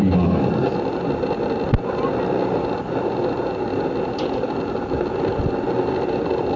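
Ballpark background noise: a steady low hum with faint voices, broken about one and a half seconds in by one sharp, very loud crack.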